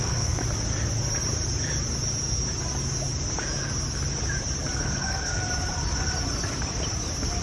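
Steady high-pitched buzz of crickets, with chickens clucking faintly in the second half. A short thump just after the start.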